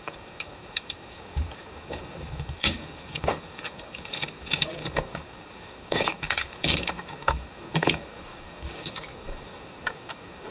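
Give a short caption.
Scattered clicks, taps and small rattles of an airsoft electric gun's receiver and internal parts being handled while it is taken apart.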